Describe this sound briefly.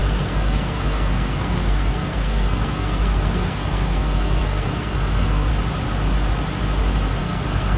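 Late 30-series Toyota Celsior's 4.3-litre V8 idling steadily, its sound sitting low.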